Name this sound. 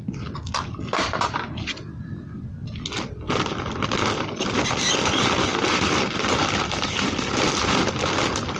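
plastic bottle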